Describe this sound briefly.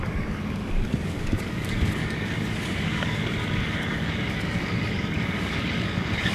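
Nylon gear bag and winter jacket being handled, rustling.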